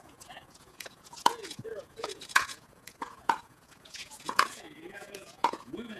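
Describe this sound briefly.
Pickleball rally.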